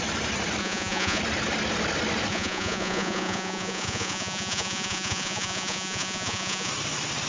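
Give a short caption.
Sawmill band saw and its drive running loudly while a wooden slab is fed through and cut, a dense steady machine noise.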